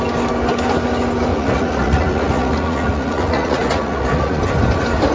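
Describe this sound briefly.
Reekie Cleanflow 2000 potato harvester running off the tractor's PTO: a steady, continuous mechanical rattle and clatter of its webs and rollers over a steady drive hum.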